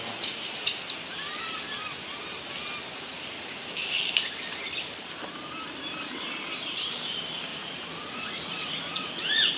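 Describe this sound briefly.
Small birds chirping, with many short arched calls repeating throughout over steady outdoor background noise.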